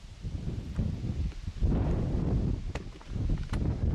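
Wind buffeting the microphone with rumbling handling noise, and two sharp clicks near the end, under a second apart.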